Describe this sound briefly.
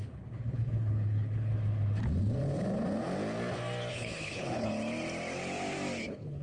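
Ford Mustang's 5.0-litre V8 revving hard through a burnout on drag slicks, rear tyres spinning with a loud hiss and squeal. A short rev-up comes first.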